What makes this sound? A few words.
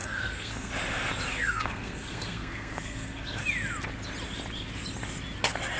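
rooster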